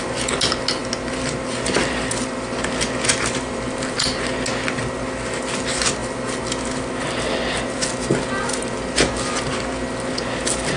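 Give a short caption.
Hands handling a fabric pliers carrying case and refastening its plastic belt clip and strap: irregular small clicks and rustles, over a steady low hum.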